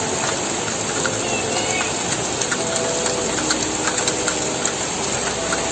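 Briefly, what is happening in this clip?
Steady rush of floodwater pouring through a street, heard as an even noise. Scattered short faint tones and clicks sit over it.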